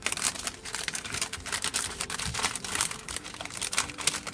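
Clear cellophane bag crinkling as hands open it and handle the flat parts sheet inside, a dense run of irregular crackles.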